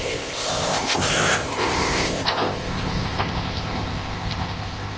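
Heavy truck running close by, its engine rumbling low under loud, steady tyre and road noise.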